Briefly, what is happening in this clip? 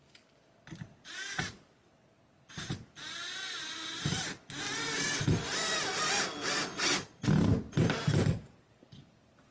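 Power drill run in four short bursts in quick succession, each winding up and down in pitch.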